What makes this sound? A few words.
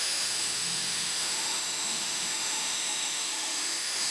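drill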